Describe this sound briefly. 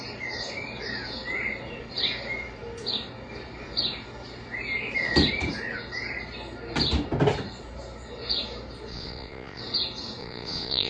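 Small birds chirping, a run of short, quick calls that repeat throughout.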